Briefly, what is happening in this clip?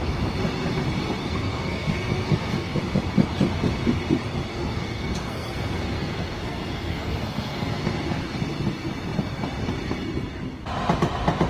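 Container freight train rolling past below, its wheels clattering over rail joints with a thin, steady high ringing.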